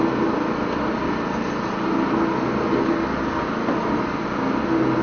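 High-pressure drain jetter running at a steady drone with water hissing, as the jetting hose clears a blocked rainwater downpipe.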